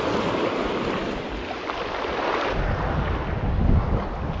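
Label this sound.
ocean waves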